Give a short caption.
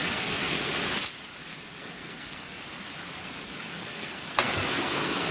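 Creek water rushing through a breach pulled open in a beaver dam.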